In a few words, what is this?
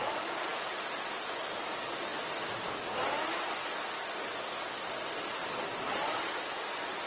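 rowing machine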